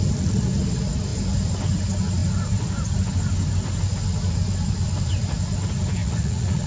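Steady low rumble with a thin high hiss running over it, and a few faint, short high chirps.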